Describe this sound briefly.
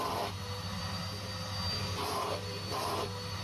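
Numatic Hetty cylinder vacuum cleaner running steadily, its suction rushing and changing tone as the wand and crevice tool are worked over carpeted stair treads. Short spells of crackling and rattling come through, as small bits of debris are sucked up.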